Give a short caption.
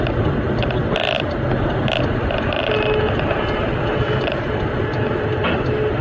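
Engine and road noise inside a moving car, picked up by a dashcam, with a low hum under it. Over the noise come many sharp clicks and knocks.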